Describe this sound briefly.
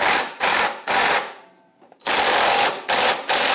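Cordless DeWalt impact driver with a Torx bit hammering in short, loud bursts as it works loose a tight carburetor mounting bolt on a small pressure-washer engine.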